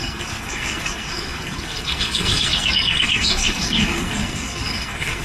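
Garden songbirds calling, with short high chirps repeating throughout. About halfway through comes a fast trill of a dozen or so falling notes, the loudest sound.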